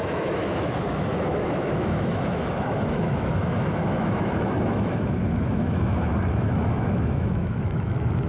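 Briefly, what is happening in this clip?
Jet aircraft passing, a steady loud noise from the Aermacchi MB-339 jets' turbojet engines.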